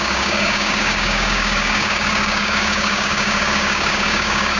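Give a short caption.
Radio-controlled Scania 8x8 model dump truck driving, giving a steady engine-like hum. The higher motor noise swells and eases a few times as it moves.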